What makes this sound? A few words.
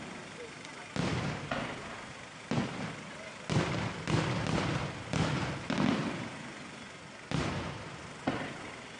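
fireworks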